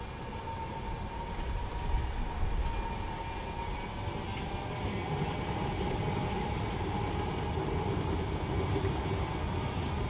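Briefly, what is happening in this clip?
Street traffic.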